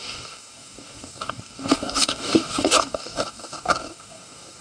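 A faint splash of conch meat being rinsed in the sea, then a cluster of sharp clicks, knocks and scrapes about two to three seconds in from a knife working the conch on a boat's cleaning board.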